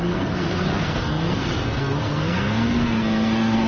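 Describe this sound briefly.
1980s two-stroke snowmobile engine running under way, its revs rising and falling as the throttle is worked.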